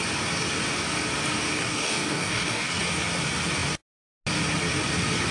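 Steady rushing background noise of a commercial kitchen, with the sound cutting out completely for about half a second about four seconds in.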